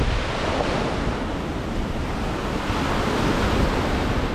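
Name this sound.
surf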